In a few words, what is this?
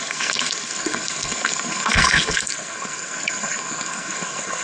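water splashing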